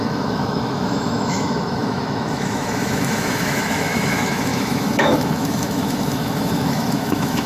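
Steady hiss from a Coleman two-burner propane stove heating oil in a cast iron skillet. A sharp metallic clank about five seconds in as the skillet is set back down on the stove's grate, and a lighter knock about two seconds later.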